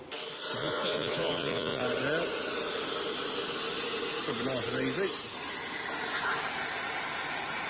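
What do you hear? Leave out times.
Swift-Cut CNC plasma cutter's torch cutting steel plate, making a steady loud hiss of arc and air that breaks off and resumes a few times.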